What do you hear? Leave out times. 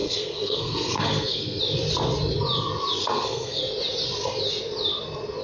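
Kitchen knife slicing through ginger onto a wooden chopping board.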